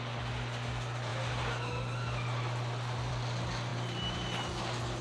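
Electric garage door opener running as the door rolls up, a steady motor hum with a rattling drive that cuts off near the end.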